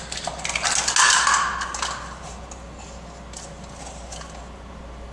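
Measuring cups and ingredient containers clattering on a kitchen counter, with a sharp knock about a second in. Quieter light clicks and rustling follow.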